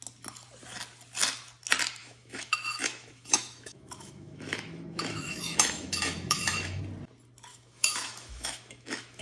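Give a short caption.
Metal spoon clinking and scraping against a bowl while scooping up small cooked hard-shell crabs: many quick, irregular ringing clinks.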